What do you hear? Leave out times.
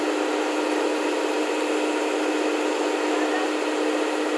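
Steady machinery drone: a constant hum of several held tones over a hiss.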